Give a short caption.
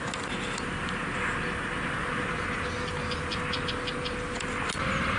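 Distant electric trains running on the line, faint and steady, with a few sharp clicks.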